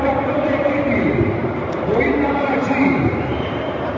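Mostly speech: a man's voice, indistinct and echoing, over the steady murmur of people in a large hall.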